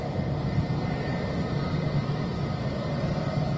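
Airbus A321-231 taxiing, its two IAE V2500 turbofan engines at low taxi power: a steady low rumble with a faint thin whine.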